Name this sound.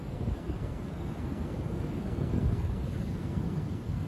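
ocean waves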